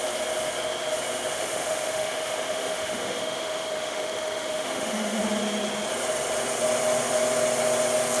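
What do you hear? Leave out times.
Mini lathe running with a steady motor whine while the tool cuts a 1018 steel flywheel blank.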